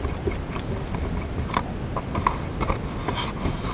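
Soft scattered clicks and light taps of small slot-car parts being handled on a workbench.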